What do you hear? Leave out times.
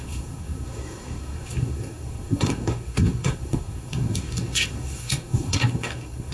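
LEGO bricks and plates clicking as they are handled and pressed together by hand: irregular sharp plastic clicks, some in quick clusters.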